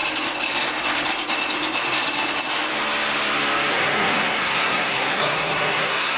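Electric chaff cutter running, its cutter blades whirring as green fodder is fed through and chopped. About halfway in a steady humming tone comes up over the whirring.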